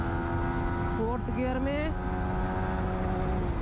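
Yamaha MT-15 V3's 155 cc single-cylinder engine running at high revs under hard acceleration, heard over heavy wind rush. Its steady tone dips briefly near the end as the bike shifts up from fourth to fifth gear.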